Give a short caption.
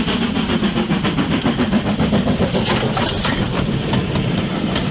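OO gauge model steam train running: a steady low rumble with a rapid clickety-clack of wheels on the track.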